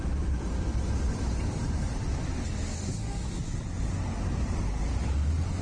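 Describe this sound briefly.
Loud, steady outdoor noise of a wet city street in a sudden rain shower, with traffic on the wet road and an uneven low rumble that swells and fades.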